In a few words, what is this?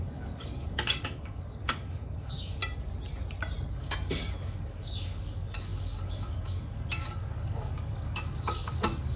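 spanner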